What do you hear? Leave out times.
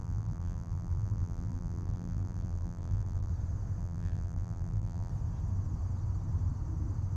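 Insect trilling, high and continuous, like crickets, over a steady low drone.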